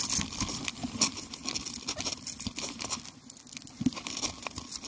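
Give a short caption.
Footsteps crunching in snow as a mountain bike is lifted and handled.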